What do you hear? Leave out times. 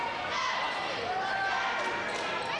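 Basketball dribbled on a hardwood gym floor, a few low thumps, under a steady babble of spectators' voices and shouts echoing in the gym.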